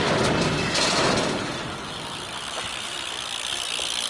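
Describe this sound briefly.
BMX bike rolling on concrete: tyre noise on the rough surface, with repeated knocks and clatters as the wheels land and the bike's parts rattle.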